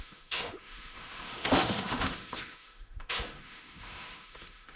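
Long-handled shovel scraping through fine gravel in a pickup truck bed and dragging it off the tailgate, the gravel pouring onto the ground. Three strokes come about a second and a half apart, the middle one the loudest and longest.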